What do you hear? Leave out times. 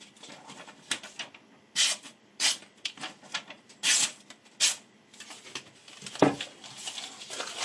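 Hands working with sharpening gear and a cloth on a tabletop. Soft rubbing comes first.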